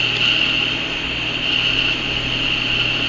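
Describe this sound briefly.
Steady background hiss with a low hum underneath, unchanging throughout, with no distinct events.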